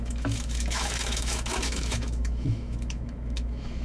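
Plastic-foil card pack wrapper and trading cards being handled, a crinkling and rustling that is loudest in the first two seconds, with one sharp snap partway through.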